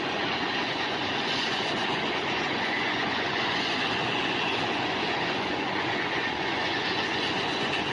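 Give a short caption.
Freight cars of a mixed freight train, hoppers and tank cars, rolling steadily past with a continuous rumble of wheels on rail.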